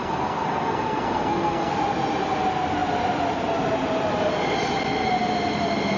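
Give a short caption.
Hokuso Railway 9200 series electric train pulling into an underground station and stopping.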